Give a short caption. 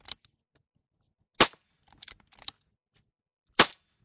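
Niksan Tacto-S .22 caliber unregulated PCP air rifle firing a magazine's worth of shots.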